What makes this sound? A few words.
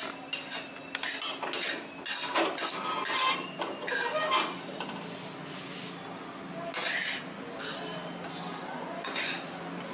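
spatula and pan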